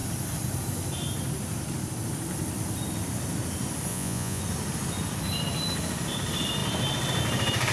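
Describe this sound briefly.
Steady rumble of passing traffic, with a few short horn toots and high beeps.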